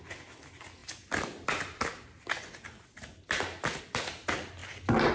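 A tarot deck being shuffled overhand in the hands, the cards slapping and tapping together in an irregular string of sharp clicks, with a louder thump about five seconds in.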